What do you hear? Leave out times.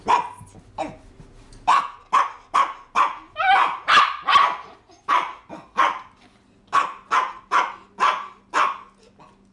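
A dog whining in high squeaky calls.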